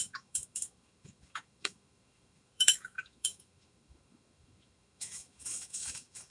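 Paintbrush knocking and clinking against a glass jar of rinse water while it is washed, in a few quick clusters of ringing clinks. These are followed by a short stretch of softer rustling and scuffing.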